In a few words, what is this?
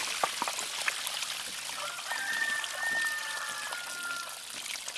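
water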